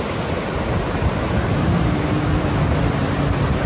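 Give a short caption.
Ocean surf breaking and washing in, a steady rushing noise, with wind on the microphone.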